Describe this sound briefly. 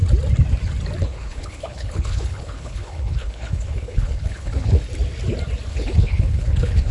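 Wind buffeting the microphone in uneven gusts, with small waves lapping and trickling against the shore rocks.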